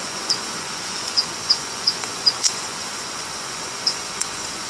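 A cricket chirping in short, high, irregular chirps. About two and a half seconds in, a single sharp click stands out as the loudest sound.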